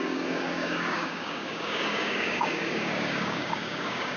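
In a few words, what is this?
monkey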